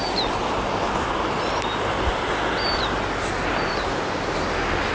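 Steady rushing of a river running over rapids, with a bird chirping briefly a few times above it.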